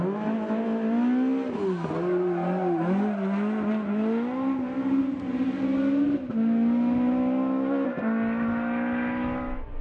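Rally Toyota Corolla AE86 with a two-litre engine under hard acceleration, the engine note climbing and then dropping sharply several times as it shifts up or lifts between corners.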